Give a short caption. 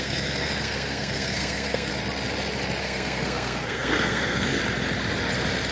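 A farm tractor's diesel engine runs steadily while its front blade pushes crushed stone, and the gravel crunches and rattles.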